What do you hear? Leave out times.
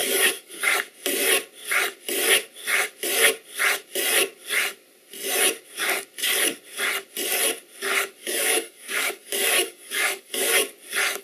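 Wooden grooving plane cutting a groove along the edge of a thin board.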